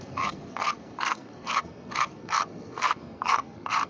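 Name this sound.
scraping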